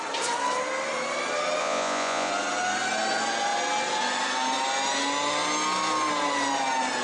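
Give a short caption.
Harley-Davidson LiveWire electric motorcycle's motor whining as the rear wheel spins.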